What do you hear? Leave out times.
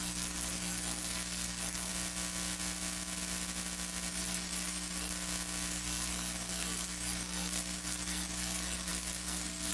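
Steady electrical hum and hiss with no other sound: the empty soundtrack of an old film transfer.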